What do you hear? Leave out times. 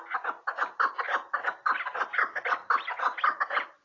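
Chukar partridge calling.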